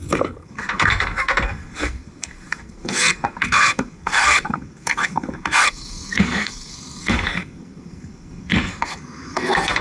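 A Leatherman multi-tool's knife blade slicing cremini mushrooms on a wooden cutting board: a run of irregular cuts, roughly one or two a second, each the blade going through the mushroom and onto the board.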